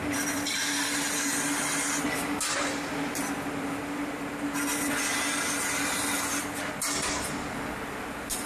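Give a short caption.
JQ FLT H1 fiber laser tube cutter cutting a metal C-profile: the cutting head's gas jet hisses in bursts as it cuts, with a few sharp cracks. A steady machine hum runs underneath.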